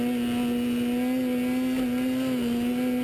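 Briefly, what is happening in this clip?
Racing snowmobile engine at speed.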